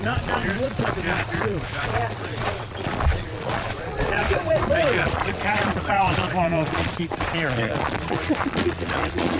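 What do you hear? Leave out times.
Footsteps on a gravel road as several people walk, under faint, indistinct voices of people talking.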